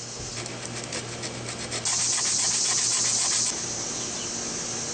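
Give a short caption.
Hand sanding a plastic taillight lens with a small piece of sandpaper.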